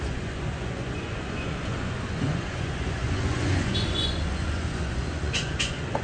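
Small phone screws clicking twice, close together, about five seconds in, as they are taken out of a smartphone's midframe with a precision screwdriver and set down. Under them runs a steady low background rumble.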